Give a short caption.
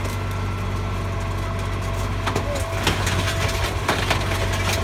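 Rear-loading garbage truck's engine running steadily while rubbish clatters and crunches into its rear hopper.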